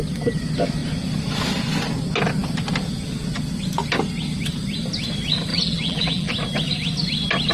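Sharp clicks and knocks as a fishing rod is handled at a rod rack, over a steady low hum. From about halfway, a bird calls in a quick run of short chirps, about four a second.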